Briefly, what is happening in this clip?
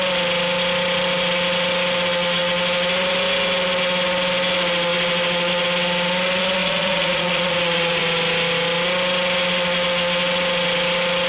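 Small FPV quadcopter's motors and propellers whining steadily while it hovers, with slight pitch changes as the throttle shifts.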